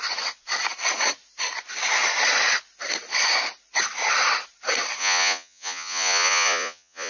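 White ceramic salt dish being turned and slid by hand on a wooden cutting board: a run of short rubbing, scraping strokes with brief gaps, and two sharp clicks in the middle.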